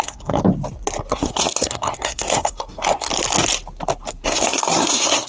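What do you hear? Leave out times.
Clear plastic shrink-wrap being torn and crumpled off a cardboard retail box of trading cards: irregular crinkling and crackling.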